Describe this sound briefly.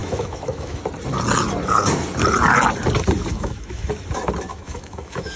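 Six-week-old pointer puppies play-fighting.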